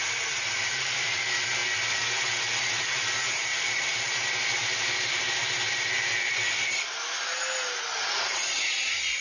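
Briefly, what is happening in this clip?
Handheld rotary tool with a cutoff wheel grinding through a bolt to cut off its head, its motor whining steadily under load.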